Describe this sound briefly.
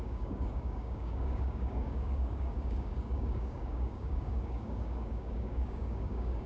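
Cabin running noise of a PESA EN97 electric multiple unit on the move: a steady low rumble of wheels and running gear on the track.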